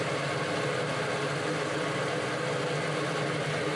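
Steady, unchanging low mechanical hum.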